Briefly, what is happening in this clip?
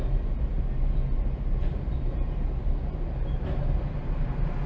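Empty covered hopper cars of a freight train rolling past: a steady rumble of steel wheels on the rails, with a few sharp clicks.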